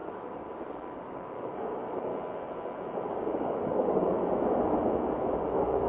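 A dense rushing noise with a faint steady tone in it, growing louder about three and a half seconds in.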